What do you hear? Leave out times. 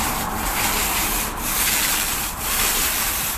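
Paint roller being rolled over a wall, laying on a coat of paint.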